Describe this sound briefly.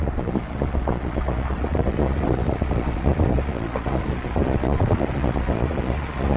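Car driving at speed on a highway, heard from inside the cabin: a steady low rumble of road and wind noise, with irregular crackling gusts on the microphone.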